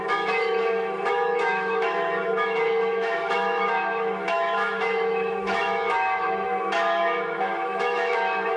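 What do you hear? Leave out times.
A ring of swinging church bells tuned in a diatonic scale of E-flat pealing together.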